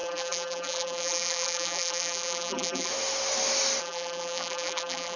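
Aerosol hairspray can hissing in one long spray that stops about three and a half seconds in, with a faint steady tone underneath.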